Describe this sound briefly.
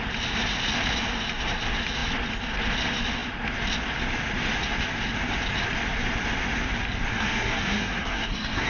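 Wind rushing over a helmet-mounted GoPro's microphone while riding a road bike, with tyre and road noise underneath.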